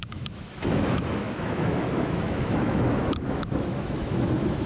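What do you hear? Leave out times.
Heavy rain falling with thunder.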